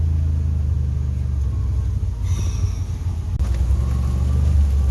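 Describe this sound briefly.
Side-by-side UTV engine running steadily as it drives a rough trail.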